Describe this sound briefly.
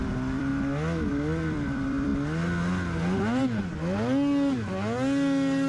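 Polaris 850 two-stroke snowmobile engine through a Sled Shed Cooker Thing silencer, revving up and down in repeated throttle blips and pulls.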